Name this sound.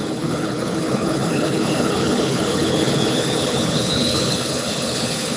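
turbine engine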